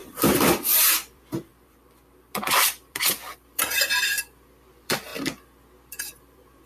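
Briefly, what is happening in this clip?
A kitchen knife scraping and tapping minced garlic off a cutting board into a ceramic casserole dish of cubed root vegetables: a string of separate scrapes, clinks and clatters with short pauses between them.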